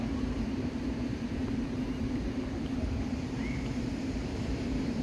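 Steady low hum and rumble of outdoor background noise, with a brief faint chirp about three and a half seconds in.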